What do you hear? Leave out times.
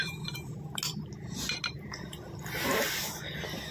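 Spoon clinking against a bowl while a toddler is spoon-fed: a few light, separate clinks.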